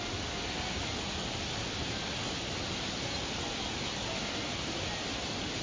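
Steady rush of water from a waterfall and its rocky stream: an even, unbroken hiss.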